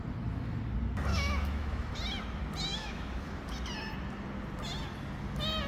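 A tiny tabby kitten meowing six times, short high-pitched calls about a second apart, starting about half a second in.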